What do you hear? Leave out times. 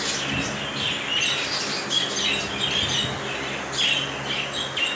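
Many budgerigars chattering and chirping at once in a dense, unbroken stream of short, high calls, over a steady low hum.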